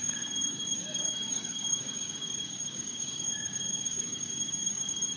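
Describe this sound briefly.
Insects droning: a steady, high-pitched whine that holds unbroken, over a faint low background murmur.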